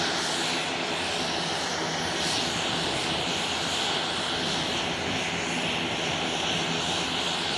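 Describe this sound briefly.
Twin Garrett TPE331 turboprops of a Beech B100 King Air, both running steadily at ground idle with a high turbine whine over the propeller drone.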